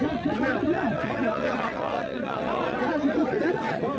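Only speech: several people talking at once in close conversation, their voices overlapping.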